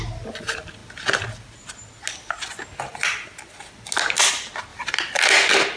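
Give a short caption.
Hands unwrapping and handling a plastic surprise-egg candy: a peeled foil lid, crinkling packaging and small plastic parts clicking. The sound comes as irregular crackles and sharp clicks, with a few dull knocks.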